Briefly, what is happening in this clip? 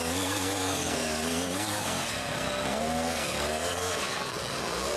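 Small air-cooled two-stroke mini tiller engine running steadily under load as its tines churn soil that is frozen below the surface, the pitch wavering slightly.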